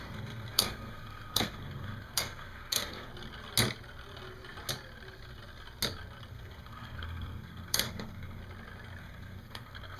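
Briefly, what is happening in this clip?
Two metal Beyblade tops, Wolf and the left-spinning L-Drago, spinning in a plastic stadium and repeatedly clacking against each other.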